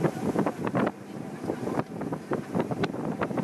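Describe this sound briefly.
Wind buffeting a phone's microphone in uneven gusts on the open deck of a boat under way, over the boat's steady running noise.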